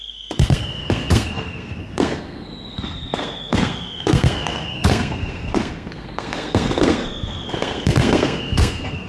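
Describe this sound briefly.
Fireworks going off: a dense run of sharp bangs.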